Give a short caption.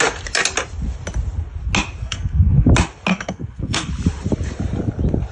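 Farrier's hand tools clinking, clicking and scraping against a horseshoe and its nails as the shoe is worked off a horse's hoof. There are a few duller knocks among the clinks.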